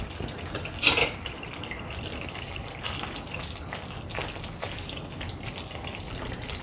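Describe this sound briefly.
Mostly near silence, with faint scrapes and light taps of a spoon as curry is ladled from the pan into a serving bowl.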